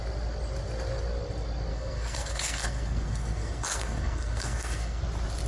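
A few short rustling crackles, in a cluster about two and a half seconds in, another near four seconds and more just after six, over a low steady rumble.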